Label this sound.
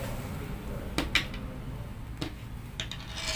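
airgun pellet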